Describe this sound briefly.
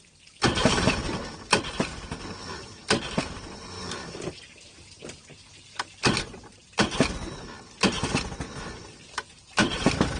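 1988 Mariner 40 hp two-cylinder two-stroke outboard cranking over in about seven short bursts of rapid pulses without catching. It is choked and fuel-primed, and is more finicky to start than usual after sitting for most of a year. Water from the hose on the flushing muffs runs steadily underneath.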